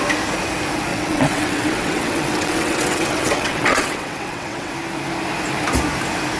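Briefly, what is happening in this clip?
Polar automated paper-cutting line with jogger and racking system running: a steady machine hum with a few sharp knocks.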